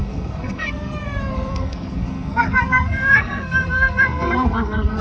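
Domestic cat meowing in long, drawn-out complaining calls while being held down: one call about a second in, a longer wavering one from about halfway, and another starting near the end.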